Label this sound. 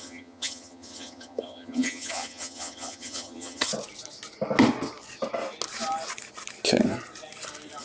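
card pack wrapper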